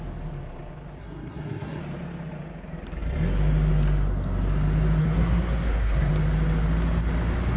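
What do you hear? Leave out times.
Toyota Land Cruiser off-road truck's engine running low.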